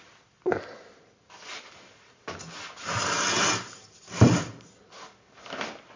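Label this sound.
handling noise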